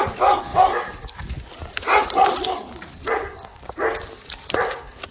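Dogs barking in repeated short bouts: a rapid run of barks at the start, another about one and a half seconds in, then single barks spaced about a second apart.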